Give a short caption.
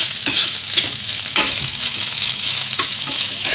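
Egg fried rice sizzling in a non-stick wok as a metal spatula stirs and scrapes it, with irregular scraping strokes over a steady frying hiss; the rice is being fried until dry.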